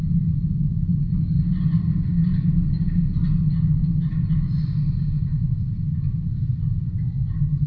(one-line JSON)
{"title": "Lithuania, metallic fence", "date": "2020-03-30 17:15:00", "description": "contact microphones and geophone on the fence", "latitude": "55.61", "longitude": "25.48", "altitude": "92", "timezone": "Europe/Vilnius"}